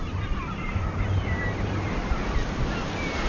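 Surf and wind on the microphone, a steady rushing noise with a low rumble, with seabirds giving short faint cries now and then.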